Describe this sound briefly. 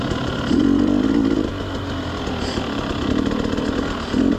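KTM 300 two-stroke enduro motorcycle engine running under way, its pitch rising and falling with the throttle.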